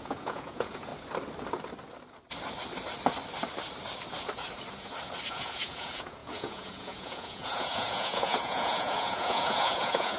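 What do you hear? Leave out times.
Scattered small clicks and knocks of parts and tools being handled on a chainsaw.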